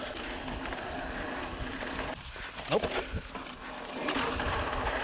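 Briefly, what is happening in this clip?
Electric-assist mountain bike ridden down a dirt trail: tyres rolling on dirt and the bike rattling over bumps with many sharp knocks, over a steady hum from the CYC Photon mid-drive motor.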